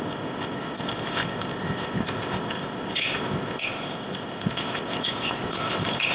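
A metal spoon clinks and scrapes against a stainless-steel bowl, with a few sharp clinks spread out and a quicker cluster near the end. A short rising voice sounds at the very end.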